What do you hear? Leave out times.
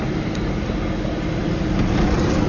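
Car driving on city streets, heard from inside the cabin: a steady low engine and road rumble.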